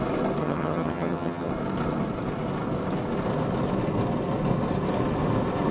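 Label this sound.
rain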